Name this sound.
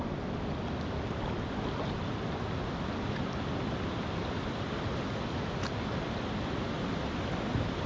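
rushing water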